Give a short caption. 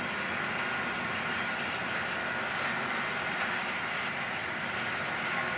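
Eurocopter EC135 air-ambulance helicopter running on the ground: a steady rush of rotor and turbine noise with a high turbine whine.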